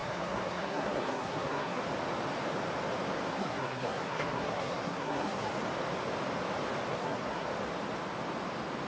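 Steady, even rushing noise with no pitch or rhythm.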